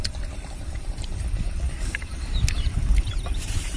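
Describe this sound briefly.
Wind rumbling on the microphone, with a few sharp, short cracks of crisp puris being broken open by hand.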